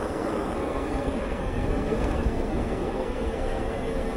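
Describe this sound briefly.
Electric mountain bike with a Bosch drive rolling along asphalt: a steady hum from the bike that drifts slowly in pitch with speed, over a low rumble of wind on the microphone.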